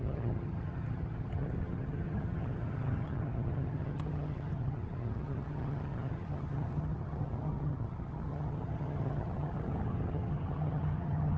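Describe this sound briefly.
Canadair CL-415 water bombers' twin Pratt & Whitney PW123AF turboprop engines droning as the planes fly low over the lake and skim it to scoop water. A steady low drone throughout.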